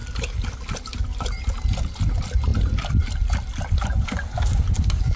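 Water trickling and pouring into a plastic jerrycan, with small knocks of the plastic can, over a low rumble of wind on the microphone.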